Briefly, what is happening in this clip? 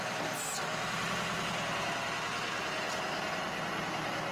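Truck engine running steadily with the power take-off engaged, turning the hydraulic pump for the Altec boom: an even drone that holds at the same level throughout.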